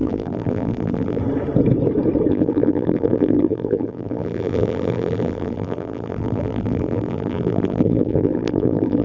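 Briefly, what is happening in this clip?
Underwater ambience on a diver's camera: a steady low rumble of water.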